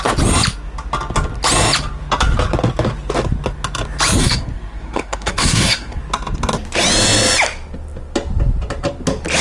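Cordless drill-driver running in about six short bursts, each spinning up and winding down, the last two longer, as it backs the screws out of a welding machine's sheet-metal case.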